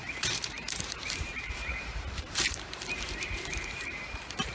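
Stamped cross-stitch canvas and paper being handled, with a couple of soft rustling taps. Behind it, two stretches of faint, high, quickly repeated chirping.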